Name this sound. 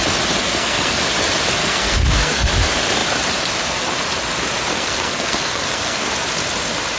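rain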